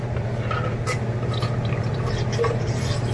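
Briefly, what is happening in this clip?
A person drinking from a large jug, close to the microphone: faint gulps and swallows over a low steady hum.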